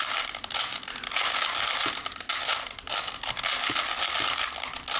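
A 3x3 Rubik's Cube turned quickly by hand: a fast, continuous clatter of plastic layers clicking and scraping as they rotate.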